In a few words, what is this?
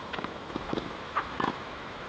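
tennis ball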